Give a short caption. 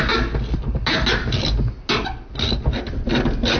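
Hand ratchet clicking in quick runs as the bench-seat floor bolts of a 1977 Chevy C10 are loosened, with rubbing and scraping of the tool and seat against the carpet.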